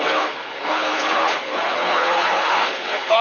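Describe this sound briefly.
Engine of a Renault Clio N3 rally car heard from inside the cabin.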